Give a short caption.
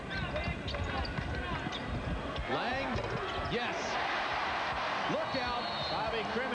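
A basketball being dribbled on a hardwood court during live play, under steady arena crowd noise with scattered shouts.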